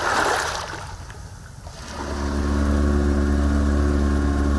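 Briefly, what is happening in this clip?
Small waves washing over a stony shoreline.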